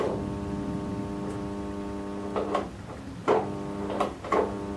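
Steady mains buzz from a high-voltage transformer rig wired into an alarm clock's circuit board, with about five sharp clicks, most of them between two and a half and four and a half seconds in.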